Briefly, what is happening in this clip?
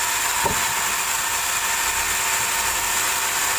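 Band sawmill running steadily with no wood in the cut: a constant high whine over a low hum.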